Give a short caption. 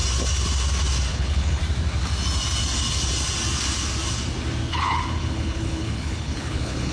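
Engine of an old tow truck rolling slowly past, towing a loaded trailer: a steady low rumble that gradually fades as it moves away.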